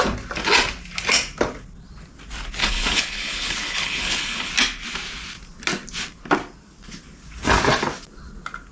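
Paper carrier bag rustling and a clear plastic cake container being lifted out and set down on a wooden table: a series of sharp knocks and plastic clicks with crinkling between them.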